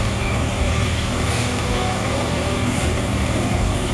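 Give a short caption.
Audi A6 2.5 TDI's V6 diesel engine idling steadily, a low even hum.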